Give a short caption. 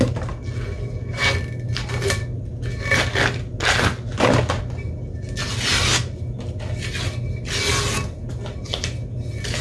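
Shrink-wrap sleeve and sublimation paper being torn and peeled off a hot stainless steel skinny tumbler by gloved hands: a run of irregular rips, crinkles and rubs.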